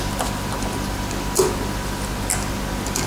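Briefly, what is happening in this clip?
Light clicks and taps, about a dozen at uneven intervals, as a thin metal pick and fingertips seat a smartphone's main board and tuck its flex cables into place inside the phone frame.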